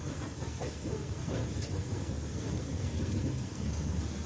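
Passenger train coach running along the track: a steady low rumble with a few sharp wheel clicks over rail joints, the loudest near the end.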